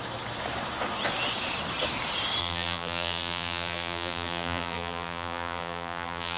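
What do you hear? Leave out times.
Electric motors of a radio-controlled monster truck whining as it drives over dirt, the high whine rising and falling with the throttle.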